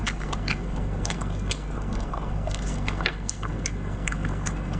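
Mouth sounds of a person chewing braised snails, picked up by a lapel microphone: a quick, irregular run of sharp clicks and smacks, over a steady low hum.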